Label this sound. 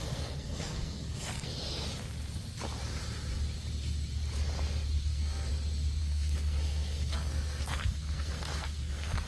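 footsteps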